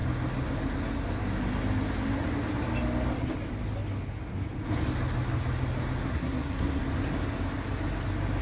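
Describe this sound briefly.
Vintage bus engine running under way, heard from inside the saloon, its note rising and falling as the bus pulls and changes gear.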